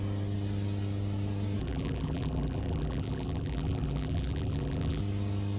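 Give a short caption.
Steady electrical mains hum, a low buzz with several overtones, over a constant hiss; it does not change throughout.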